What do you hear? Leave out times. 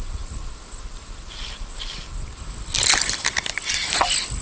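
Crickets trilling in one steady high-pitched drone, with faint scattered rustles.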